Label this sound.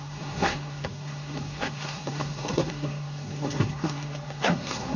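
climbing person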